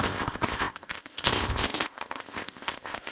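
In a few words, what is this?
plastic bag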